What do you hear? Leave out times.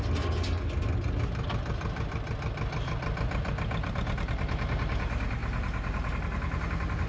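SAME tractor's diesel engine running steadily as it tows a trailer.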